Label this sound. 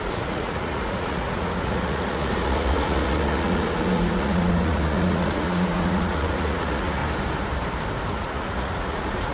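ambient noise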